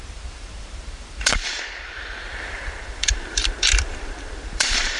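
A scoped hunting rifle fires about one and a half seconds in, the crack echoing off the hills. A quick run of clicks follows as the rifle is reloaded, then a second sharp crack near the end. Wind rumbles on the microphone throughout.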